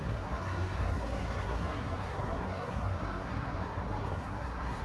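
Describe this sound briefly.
Steady city street traffic noise: a continuous low rumble of passing vehicles with an even wash of road noise.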